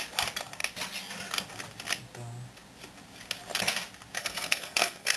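Bak kut teh spice packet being torn and crinkled open by hand: a run of irregular crackles and rustles.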